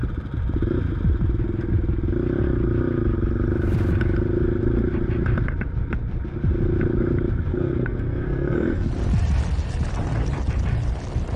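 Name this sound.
ATV engine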